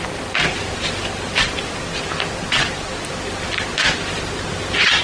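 Oracle cards being shuffled overhand by hand: short soft taps of the cards at uneven intervals.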